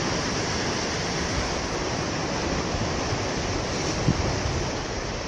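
Sea waves and wind: a steady rushing noise, with wind buffeting the microphone in uneven low rumbles. A brief low thump about four seconds in.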